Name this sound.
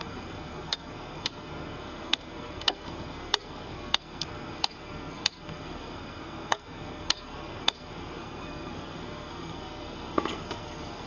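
log splitter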